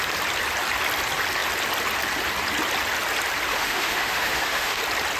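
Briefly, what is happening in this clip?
Shallow rocky stream babbling steadily as water runs over and between the stones, an even rushing hiss with fine gurgling detail.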